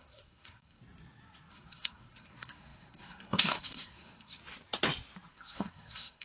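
Clicks, knocks and metallic clinks of an angle grinder and a small metal tool being handled and set down on a tabletop, the loudest knock about three seconds in, with two more near the end.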